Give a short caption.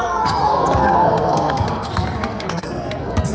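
A basketball bouncing on a hardwood court in a large, echoing gym, mixed with players' and bench voices calling out.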